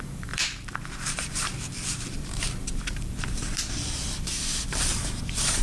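A sheet of paper being folded by hand and the crease pressed flat: soft rustling and rubbing, with a sharp click about half a second in and a smaller one about three and a half seconds in, and the rustling grows louder near the end.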